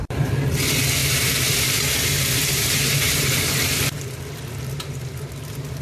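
Bacon sizzling in hot oil in a frying pan, then spaghetti tossed with tongs in the hot fat with a steady, loud sizzle that drops off abruptly about four seconds in. Quieter sizzling follows as pasta cooking water is ladled into the pan.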